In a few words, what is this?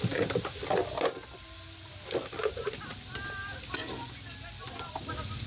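spatula in wok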